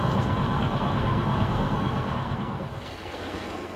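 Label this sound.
boat engine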